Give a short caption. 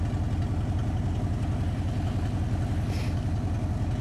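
Ford F-150 pickup's engine idling steadily, with an even low hum throughout.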